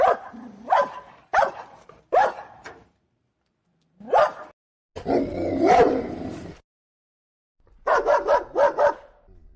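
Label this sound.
dog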